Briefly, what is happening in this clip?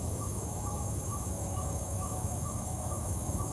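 Insects in marsh grass, crickets or similar, making a steady high-pitched drone, with a fainter regular ticking call and a low background rumble.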